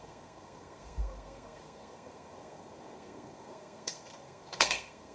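Two sharp snips, less than a second apart near the end, as the tag end of a heavy monofilament leader is trimmed off a finished knot; a soft low bump against the table comes earlier.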